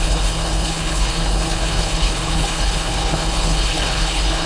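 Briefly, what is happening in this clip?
Hot air rework station blowing a steady stream of hot air over the solder joints of a replacement logic-board connector, reflowing them.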